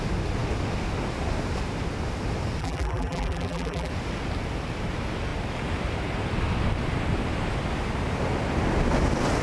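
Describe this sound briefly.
Ocean surf breaking on a rocky reef and washing over the flat rock shelf, with wind buffeting the microphone.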